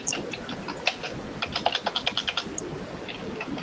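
Typing on a computer keyboard: an irregular run of quick, light key clicks, quiet next to the speech around it.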